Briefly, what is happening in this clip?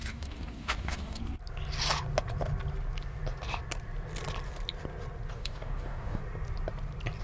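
Close-up bites and chewing into watermelon near the rind.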